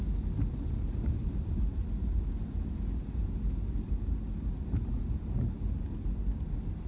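Car cabin noise while driving on a wet road in rain: a steady low rumble of engine and tyres, with a short knock right at the start and a few faint ticks.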